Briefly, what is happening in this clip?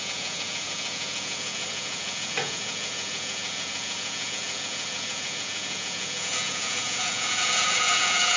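Bandsaw running.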